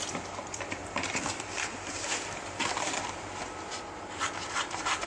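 Rustling and crinkling handling noise, a dozen or so short irregular scrapes, as dressing materials such as gauze and adhesive tape are handled, over a low steady hum.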